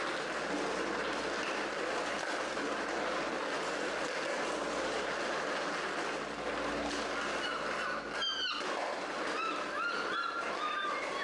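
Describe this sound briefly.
Belgian Malinois puppies yelping and whining in short, high squeaks as they wrestle.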